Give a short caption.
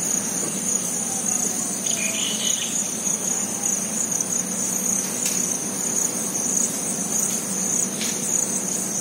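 Outdoor insects, such as crickets, trilling steadily in an unbroken high-pitched drone.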